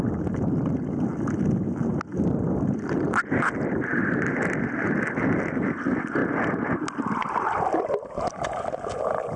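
Water rushing and rumbling against an underwater camera during a freediver's ascent, with scattered clicks. A wavering whine comes in partway through and drops in pitch toward the end, as the camera breaks the surface.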